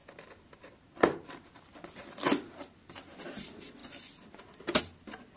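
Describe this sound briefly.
Tape seal peeled off a cardboard box and the box's flaps pulled open: scattered scraping, tearing and rustling of cardboard with a few sharp snaps.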